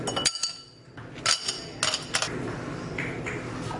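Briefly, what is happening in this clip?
Ice cubes clinking into a glass.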